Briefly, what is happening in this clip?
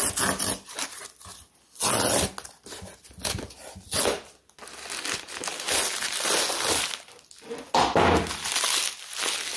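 Crinkly material being handled.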